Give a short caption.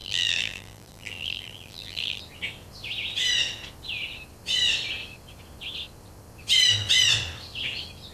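Wild birds chirping and calling.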